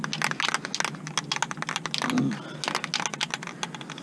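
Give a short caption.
Aerosol spray-paint can being shaken.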